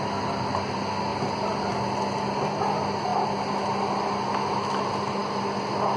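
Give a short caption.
Pet budgerigars chattering softly over a steady hiss and low hum.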